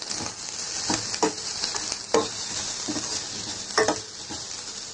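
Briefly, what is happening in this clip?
Chopped onions with mustard seeds and curry leaves sizzling in hot oil in a stainless steel pan, stirred with a steel ladle that scrapes and clinks against the pan.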